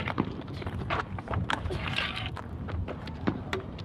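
Footsteps and scuffs on asphalt, with a few sharp, irregular knocks.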